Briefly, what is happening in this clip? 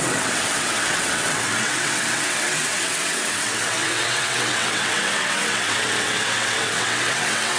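Supercharged 572 cubic inch big-block V8 (gear-driven ProCharger F3-131 blowing through a carburettor) running loud and steady on an engine dyno, with the cell's fans running.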